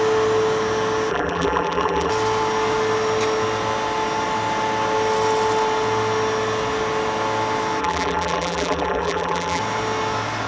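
CNC milling machine cutting hot-rolled steel plate with an 8 mm four-flute carbide end mill at full feed. It is a steady hum with a clear held tone, which drops away shortly before the end.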